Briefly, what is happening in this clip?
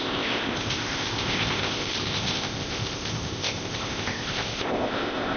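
Cross-compound mill steam engine running with a steady mechanical noise.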